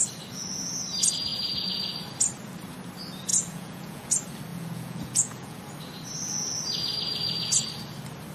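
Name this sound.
bird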